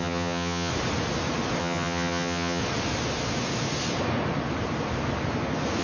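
Steady, loud rushing hiss with no tone or rhythm, cutting in abruptly.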